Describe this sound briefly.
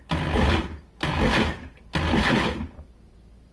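Water poured from a metal bowl into a glass blender jar packed with torn paper scraps, its pitch rising as the jar fills. Later a stand blender is pulsed in several short bursts.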